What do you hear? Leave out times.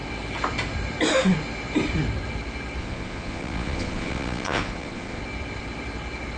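Short knocks and clicks of small metal parts being handled on a workbench as heatsinks are taken off an inverter welder's board. There are about half a dozen of them over a steady hum.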